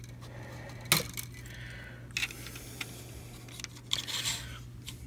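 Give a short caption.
Hard plastic armor pieces of an action figure clicking and knocking as shoulder panels are pulled off their pegs and handled.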